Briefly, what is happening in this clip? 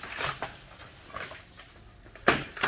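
Plastic shrink wrap being torn and pulled off a trailer body, crinkling and rustling in irregular bursts.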